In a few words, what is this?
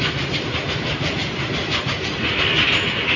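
freight train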